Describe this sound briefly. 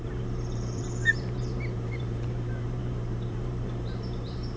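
Wild birds calling repeatedly at the shore.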